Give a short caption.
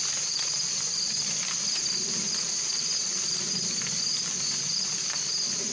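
Crickets chirping in a steady high-pitched chorus, with a fast pulsing chirp just beneath the main trill, slowly fading out. Faint low rustling and a few soft clicks lie underneath.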